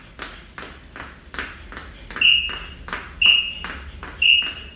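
Interval timer giving three short high-pitched countdown beeps, one second apart, over a steady run of light foot landings on the floor, about two and a half a second, from hopping on the spot.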